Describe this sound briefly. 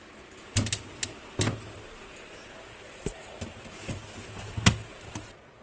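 Irregular knocks and clicks of fruit being set down on plastic fridge shelves and a plastic fridge drawer being handled.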